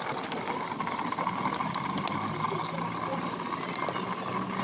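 Pieces of marinated hilsa being laid by hand into a small steel tiffin box: a few faint taps and clicks of fingers and fish on the steel, the sharpest a little past two seconds in and another near four seconds, over a faint steady hum.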